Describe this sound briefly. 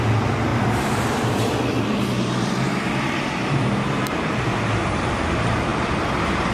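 Diesel engine of a New Flyer Xcelsior XD40 city bus running as it passes and pulls away.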